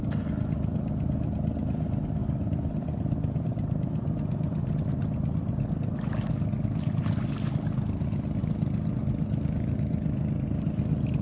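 Motorized bangka's engine running steadily, with a few splashes of water about six and seven seconds in.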